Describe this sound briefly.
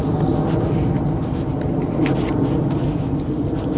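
A motor vehicle running steadily, a constant low rumble.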